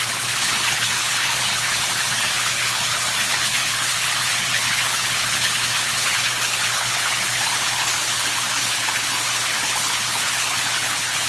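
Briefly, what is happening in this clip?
Steady splashing and bubbling of water agitated in a koi holding tub, over a steady low hum.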